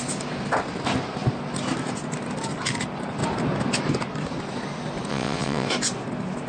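A handful of light clicks and taps as an iPhone's screen is set down onto its frame in an alignment fixture and the phone is handled, over a steady low hum.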